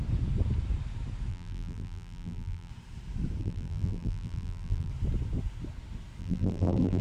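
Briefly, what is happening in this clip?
Strong wind buffeting the microphone: a gusting low rumble that swells and eases.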